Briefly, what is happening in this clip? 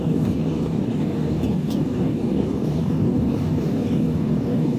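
Steady in-flight cabin noise of an Airbus A320-family jet airliner: a loud, even, low rumble of engine and airflow that holds at one level throughout.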